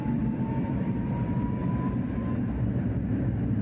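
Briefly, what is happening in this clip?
Two-car Tatra T3R.PLF tram running on street track: a steady rumble of wheels on rails and running gear.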